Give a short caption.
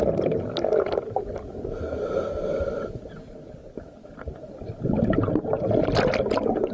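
Scuba regulator breathing heard underwater.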